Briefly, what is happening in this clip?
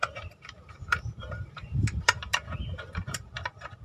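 Irregular light metallic clicks and taps from a spanner being worked on the bolts along the rocker cover of a Hino F20C diesel engine.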